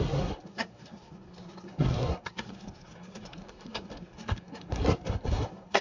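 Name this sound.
sewing machine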